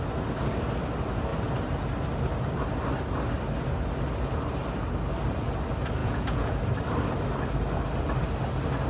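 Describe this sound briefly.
Steady low rumble of a rear-engined Scania K360iB coach cruising at highway speed, heard from the front of the cabin, its engine drone mixed with tyre and road noise.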